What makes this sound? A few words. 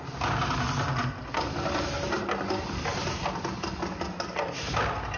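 fire effect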